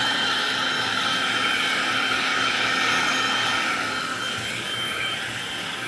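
Electric heat gun running, a steady blowing hiss as it heats vinyl convertible-top material to try to shrink out wrinkles. It gets a little quieter about three and a half seconds in.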